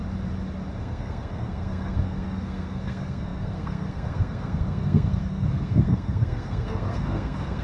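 A steady low mechanical hum with rumbling wind noise on the microphone, which grows louder and more uneven about halfway through.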